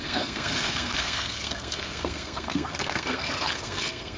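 Leafy Chinese greens being picked by hand: leaves rustling softly, with a scattering of short, crisp snaps and clicks from stems and handling.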